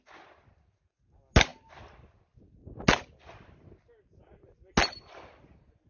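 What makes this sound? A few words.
handgun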